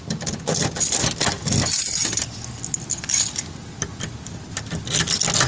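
A bunch of keys jangling and clinking at a door's knob and deadbolt, a run of short metallic rattles as the door is unlocked.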